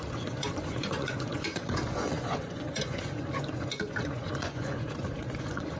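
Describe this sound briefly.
A metal spoon stirring okra into a pot of pork stew in tomato sauce, clinking irregularly against the pot, over the steady sound of the stew simmering.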